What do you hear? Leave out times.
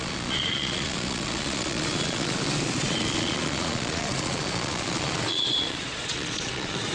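Steady outdoor traffic rumble with a few short high horn toots.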